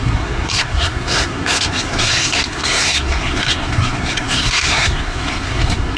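Steel spoon stirring and scraping a thick mixture of mango pulp, cornflour, sugar and water around a pan, in a run of irregular scraping strokes.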